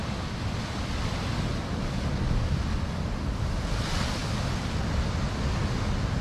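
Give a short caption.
Sea waves breaking and washing, with wind rumbling on the microphone.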